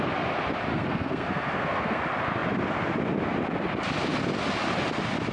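Small sea waves washing on a sandy shore, with wind buffeting the microphone in uneven low gusts. About three and a half seconds in, the hiss abruptly turns brighter.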